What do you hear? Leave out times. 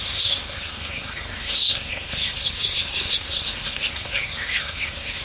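Small birds chirping and calling in bursts from the surrounding bush, over a faint steady outdoor hiss. Three sharp clicks cut through.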